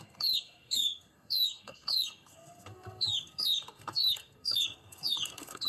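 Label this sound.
chick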